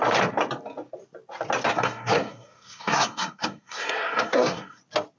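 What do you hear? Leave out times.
Steel exhaust header tubes being wrenched back and forth while wedged together, scraping and clunking against each other and the metal around them in about six rough bursts.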